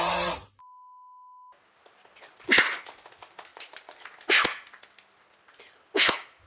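A voice calls out briefly and a short steady beep follows. Then come sharp, forceful blasts of breath, blown out like coughs close up, about every second and a half: three of them, with a fourth at the very end.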